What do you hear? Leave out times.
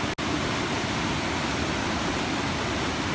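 Waterfall.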